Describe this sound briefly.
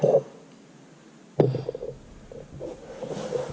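Handling noise of a wrench being worked on a radiator's brass 90 elbow to snug it up and stop a small drip.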